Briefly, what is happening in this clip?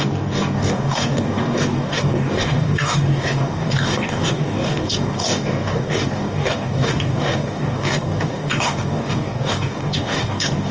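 Close-miked mouth chewing and biting of raw vegetables and leafy greens: irregular crisp crunches and wet clicks, a few sharper than the rest.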